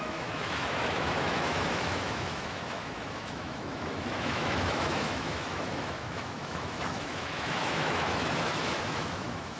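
Ocean surf breaking on a beach, the wash swelling and ebbing three times as waves come in, then fading out at the very end.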